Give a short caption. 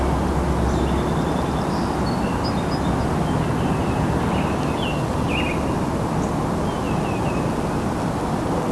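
Outdoor ambience: several birds chirping and singing in short repeated phrases over a steady background hiss.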